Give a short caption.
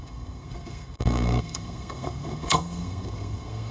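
Scattered clicks and light metal knocks of hands and tools working the hose clamps on an engine's upper coolant hose.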